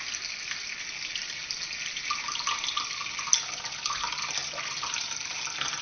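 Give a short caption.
Water sprinkling through the holes of a small cup onto packed bare soil as simulated rain: a steady trickle and patter of many fine drops.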